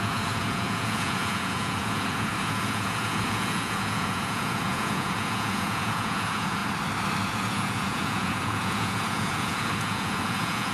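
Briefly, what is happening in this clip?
A Claas Lexion 670 combine harvester working alongside a Fendt 724 Vario tractor, the combine threshing and unloading grain on the go into a chaser bin. It is a steady machinery drone with a few high, steady whining tones over it.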